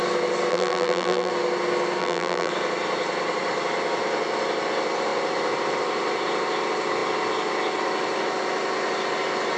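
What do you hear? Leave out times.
Horizontal boring mill running, its spindle turning a boring head that machines down the worn front end of a Volvo gearbox input shaft. A steady machine hum with several steady whining tones.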